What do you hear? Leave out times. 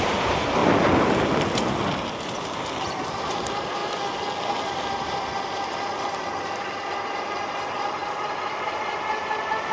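Electric bike motor whining, its pitch climbing slowly as the bike gathers speed, over a loud rumbling noise.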